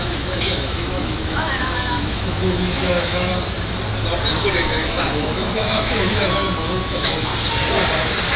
Lüdao Township, Taitung County - In the Street
In the Street